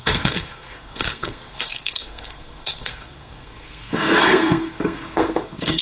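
Scattered sharp clicks and scrapes of handling: a red plastic screw lid on a large glass jar being worked, with a soft rustle about four seconds in.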